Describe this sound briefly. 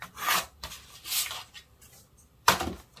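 Irregular rustles, scrapes and short knocks of rulers and paper being handled on a table: an L-square set aside, a long curved pattern ruler laid down and shifted on pattern paper, and pencil lines drawn.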